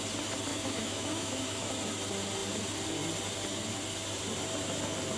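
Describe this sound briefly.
Heckert CWK 1600 horizontal machining centre running: a steady whirring noise over a constant low hum.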